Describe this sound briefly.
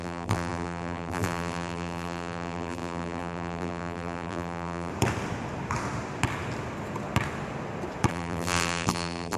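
Basketballs bouncing on a hardwood gym floor.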